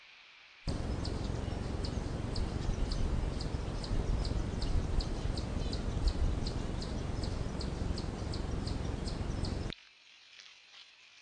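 Cricket chirping in a steady rhythm, about two to three short high chirps a second, over a loud, steady low rumbling noise. Both start abruptly about half a second in and cut off abruptly near the end.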